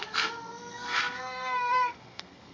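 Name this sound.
toddler voice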